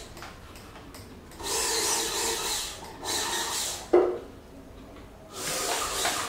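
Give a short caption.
Hand screwdriver driving a handle screw into a laminated plywood cabinet door: faint grinding and rubbing in about five short bursts of turning.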